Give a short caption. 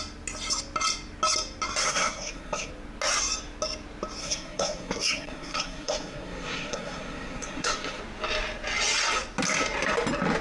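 Metal utensils clinking and scraping against a bowl as egg roll filling is mixed: an irregular run of short clicks and knocks.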